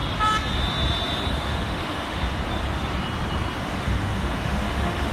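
Distant road traffic: a steady low rumble, with a faint thin high tone running above it.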